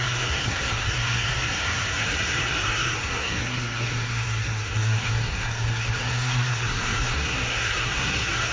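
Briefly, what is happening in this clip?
Racing engine at racing speed, heard onboard, its revs climbing and dropping again and again as it accelerates and slows for corners.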